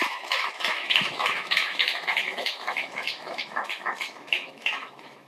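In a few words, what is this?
applause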